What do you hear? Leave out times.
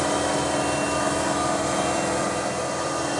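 Denford Novamill CNC milling machine running as a fine pointed cutter machines a brass name plate. There is a steady hum with several held tones, and a lower tone that shifts a few times as the machine moves.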